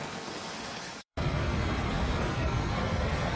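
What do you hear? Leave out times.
Steady rush of falling water, with a faint buzz and a few short high chirps, like birds.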